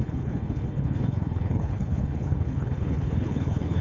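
Motorcycle engine running steadily at low speed in traffic, picked up from the rider's helmet, the sound mostly a deep, even rumble.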